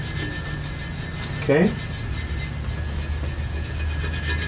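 A plastic scraper rubbing along a painted bicycle frame tube, scraping off decal adhesive softened by a citrus remover. About two seconds in there is one short, loud rising squeak.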